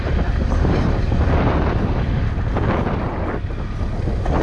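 Motorcycle engine running at a steady low speed on a dirt track, with wind gusting over the microphone in repeated rushes.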